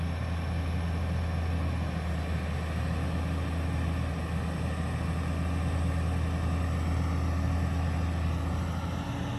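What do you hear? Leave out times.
Caterpillar M325D MH wheeled material handler's diesel engine running steadily as it works the hydraulic boom up and down.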